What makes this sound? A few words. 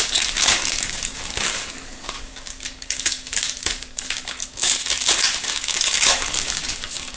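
card pack wrapper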